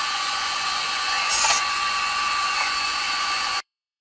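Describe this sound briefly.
A low steady machine hum.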